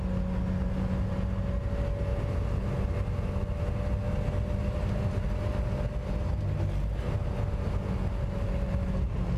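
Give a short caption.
Mk1 Mazda MX-5's four-cylinder engine running under load at track pace, its note climbing and dropping as it is driven through gears and corners, over steady wind and road noise.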